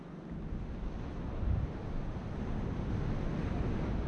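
Surf washing up on a sandy beach, with wind buffeting the microphone in a low rumble that grows louder about half a second in.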